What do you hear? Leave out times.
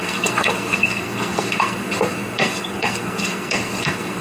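Wooden spoon knocking against the side of a stainless steel pot while stirring a thick sauce.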